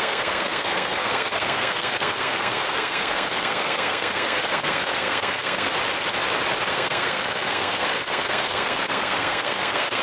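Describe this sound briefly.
Steady rain falling: an even hiss of downpour with faint ticks of individual drops.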